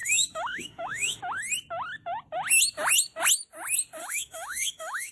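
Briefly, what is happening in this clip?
Guinea pig wheeking.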